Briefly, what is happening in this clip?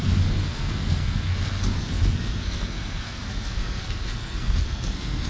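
Thunder rumbling low and long through steady heavy rain in a thunderstorm, with individual raindrops ticking.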